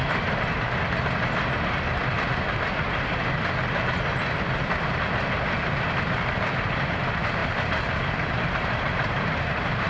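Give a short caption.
CSX coal train's hopper cars rolling past, with the steady noise of steel wheels running on the rails.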